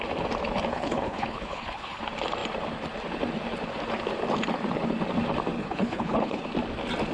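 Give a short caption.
Hardtail mountain bike riding a loose, rocky dirt trail: a continuous crunch of tyres on gravel and rock, with many small clicks and rattles from the bike.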